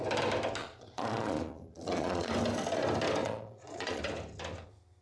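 Marker tip dragged across woven stainless steel mesh in about five strokes, each half a second to a second and a half long, the longest in the middle.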